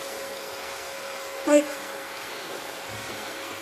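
Steady background hum with a faint even hiss, holding one constant tone, with a single short spoken word a little before halfway through.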